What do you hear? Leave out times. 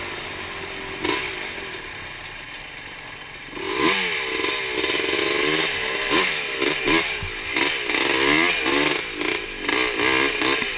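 Honda TRX250R ATV's 250cc two-stroke single-cylinder engine revving up and down while riding.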